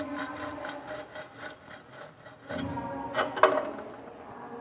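A slice of bread rubbed back and forth over the finest holes of a stainless steel box grater, grating it into breadcrumbs in a run of repeated strokes, the strongest about three and a half seconds in.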